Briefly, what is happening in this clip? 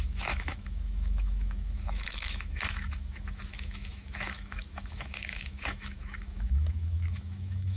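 Thick orange slime squeezed and pulled apart in the hand, giving irregular crackling and crunching pops as it stretches and tears, over a low steady rumble.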